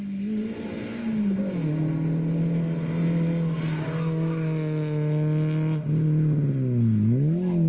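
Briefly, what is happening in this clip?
Renault Clio rally car's engine revving hard, rising and falling in pitch with each gear change and lift-off as it is driven flat out through tight corners.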